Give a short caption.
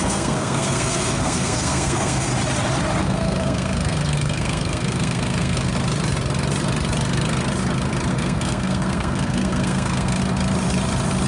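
Small petrol engine running steadily.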